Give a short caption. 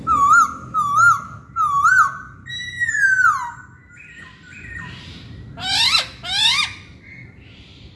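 Masked laughingthrush (poksay Hongkong) singing: a varied string of loud whistled notes and phrases, some sliding up and some down.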